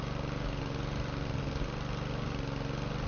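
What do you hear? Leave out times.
Powerg lawnmower's four-stroke petrol engine running at a steady speed, no longer hunting after its carburettor was cleaned.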